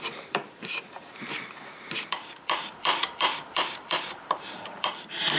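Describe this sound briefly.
Hand scrapers drawn across a wooden clock case, scraping an old water-damaged finish down to bare wood.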